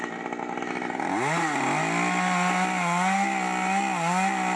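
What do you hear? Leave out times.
Small petrol chainsaw running with its engine speed rising and falling again and again.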